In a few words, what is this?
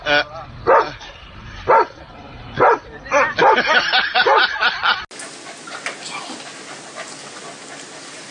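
dog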